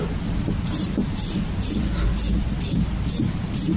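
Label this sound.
watch winding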